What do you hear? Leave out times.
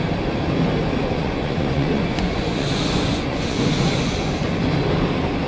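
Empty coal hopper cars of a freight train rolling past: a steady rumble and rattle of steel wheels on the rail.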